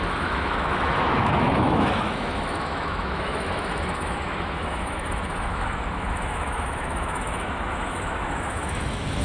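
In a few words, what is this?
diesel train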